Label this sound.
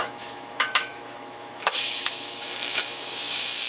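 TIG welder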